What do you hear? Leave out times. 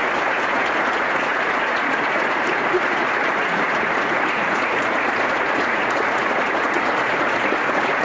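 Audience applauding steadily, a dense wash of many people clapping.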